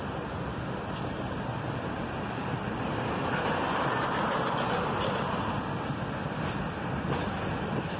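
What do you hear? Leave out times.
Freight train cars rolling past, a steady rumble and clatter of wheels on rail.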